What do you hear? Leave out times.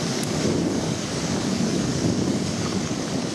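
Steady rush of shallow river water splashing and churning under the wheels of a Toyota Land Cruiser 120 as it drives through the ford.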